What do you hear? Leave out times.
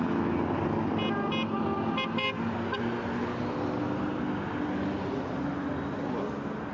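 Car engines revving and passing by, their pitch sliding up and down again and again, with a short run of rapid clicks late on.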